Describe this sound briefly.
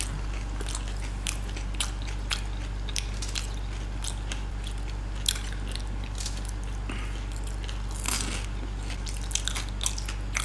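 Close-up chewing and crunching of dahi puri (golgappe, crisp puri shells filled with yogurt) by two people eating.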